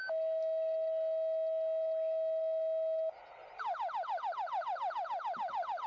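Fire dispatch tone-out over the radio: a high steady tone steps down after a moment to a lower steady tone held about three seconds. After a short gap comes a fast run of falling beeps, about eight a second, for about three seconds.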